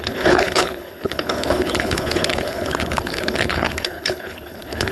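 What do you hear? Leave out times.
Bicycle rolling along a paved road: steady tyre and wind noise with frequent sharp clicks and rattles from the bike.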